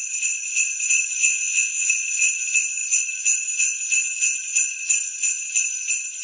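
Sleigh bells shaken in a steady, even rhythm of about five shakes a second, a bright high jingling.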